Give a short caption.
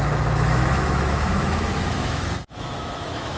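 Classic diesel trucks, among them a Volvo F10 and a Scania 142, driving past one after another, heard as a run of short clips that cut off abruptly.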